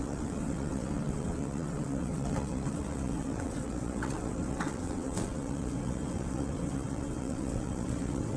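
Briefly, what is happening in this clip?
Steady low hum of pizza-shop kitchen equipment.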